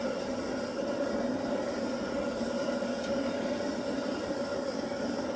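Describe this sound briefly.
Homemade waste-oil furnace burner, fed with air, propane and waste oil, running steadily: a loud, even rushing noise with a steady hum. A few light clicks sound over it.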